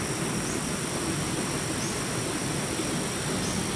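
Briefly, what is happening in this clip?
Shallow rocky stream rushing over rapids, a steady hiss of water.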